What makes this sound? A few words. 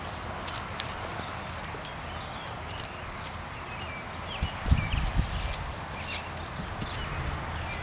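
hooves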